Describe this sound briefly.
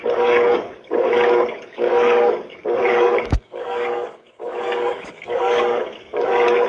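GE top-load washing machine agitating a full tub of water and clothes.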